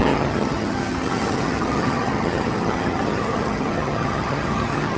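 Caterpillar 992G wheel loader's diesel engine running steadily under load as it tips its bucket into a dump truck: a dense, even machine noise with a heavy low end.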